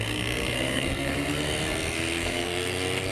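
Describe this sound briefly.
Motorcycle engine running at low speed.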